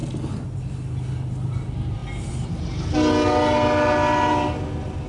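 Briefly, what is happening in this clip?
CSX freight locomotive rumbling past at the head of an empty autorack train.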